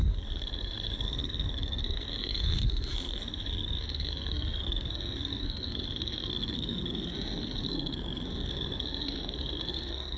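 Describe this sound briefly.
A chorus of frogs trilling.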